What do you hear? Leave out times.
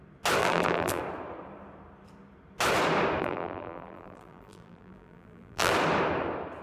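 Beretta 92FS 9mm pistol firing rapidly, each shot echoing around an indoor range.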